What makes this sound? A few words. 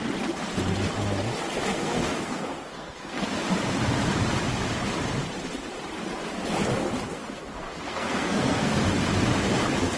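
waves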